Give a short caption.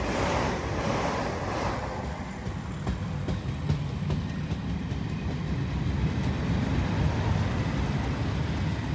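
Locomotive-hauled train passing on the line at moderate level.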